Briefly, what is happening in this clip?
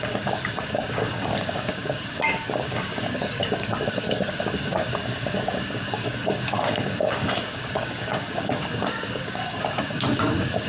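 Silicone spatula stirring thick tomato ketchup in a stainless steel pot.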